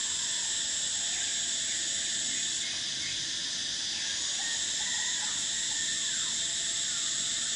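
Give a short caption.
Chorus of tropical cicadas: a steady high-pitched drone.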